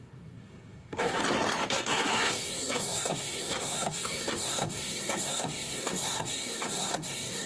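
Canon IP2770 inkjet printer printing a nozzle-check page. After a short quiet, the mechanism clatters into motion about a second in. The print head carriage then shuttles back and forth with a regular click about two or three times a second, and a louder whirring stretch follows near the end.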